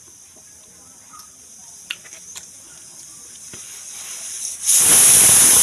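Pressure cooker venting: a loud burst of steam hissing out past the lifted weight valve for about a second, building briefly before and cutting off sharply. This is the cooker's 'whistle', the sign it has come up to pressure.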